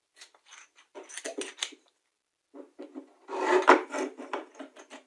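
A homemade plywood hold-down clamp being handled: quick clicks and rubbing as its knob is spun, then a louder scrape as the clamp slides along the T-slot in the tabletop, and a sharp knock near the end as it is set down.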